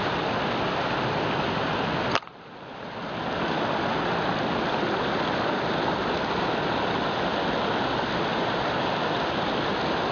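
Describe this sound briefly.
Mountain stream rushing over rocks in small cascades, a steady rush of white water.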